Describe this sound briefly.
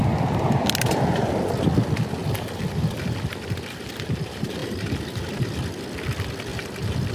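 Wind buffeting a handlebar-mounted phone's microphone over the tyre and road noise of a cross bike being ridden, with a few sharp clicks along the way.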